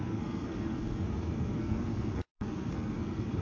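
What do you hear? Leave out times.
Steady road and engine noise of a moving car, heard from inside the cabin, mostly a low rumble.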